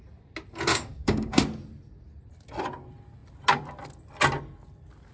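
Steel door and latch of a TMG Pits smoker clanking shut, then a series of sharp metal knocks and clunks.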